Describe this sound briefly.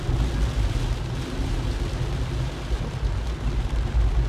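Rain hissing on a car's windscreen and body, heard from inside the cabin over the steady low rumble of the car and its tyres on a wet road.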